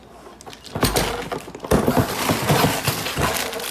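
Plastic-wrapped items and a cardboard box being handled: plastic crinkling and cardboard rustling with irregular clicks, starting sharply about a second in.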